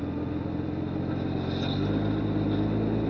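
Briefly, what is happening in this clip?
1997 Lexus LX450's 4.5-litre straight-six engine running at low revs as the truck crawls along at walking pace.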